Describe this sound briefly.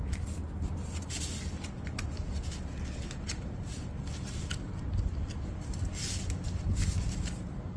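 A sheet of paper being handled and folded, with scattered crinkles and creasing rustles at irregular moments over a steady low hum.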